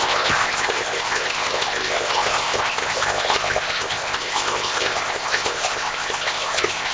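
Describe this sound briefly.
Shallow stream flowing over stones, a steady, even trickle and splash of water.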